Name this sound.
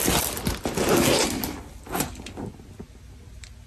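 plastic film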